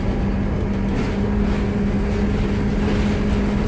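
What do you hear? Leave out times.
Volvo B7TL double-decker bus under way, heard from inside the passenger saloon: a steady drone of engine and road noise with a loud vacuum-cleaner-like whine, the 'hoover', that rises slowly in pitch.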